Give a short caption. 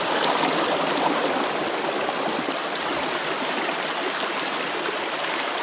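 Small shallow creek running over rocks, a steady even rush of water.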